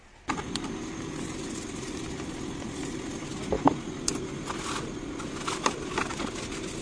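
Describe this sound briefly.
A soft detailing brush scrubbing foamy cleaner on a black plastic interior part, with scattered sharp clicks of the brush against the plastic.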